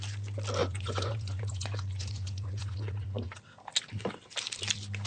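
Close-up chewing and biting of shawarma, soft bread and filling, heard as scattered small clicks and smacks of the mouth. Underneath runs a steady low hum that cuts out past the middle and comes back near the end.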